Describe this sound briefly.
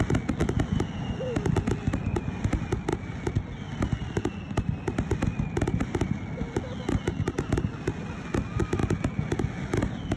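Fireworks finale: a dense barrage of bangs and crackling.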